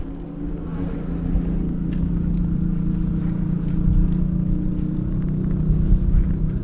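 Motorcycle engine running steadily at one pitch, cutting off abruptly near the end.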